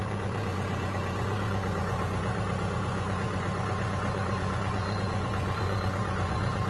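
Kubota M6040SU tractor's 2.4-litre turbocharged diesel engine idling steadily.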